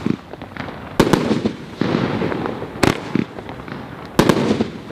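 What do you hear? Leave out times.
24-shot consumer firework battery (about 30 mm calibre) firing.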